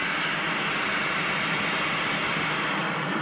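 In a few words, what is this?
engine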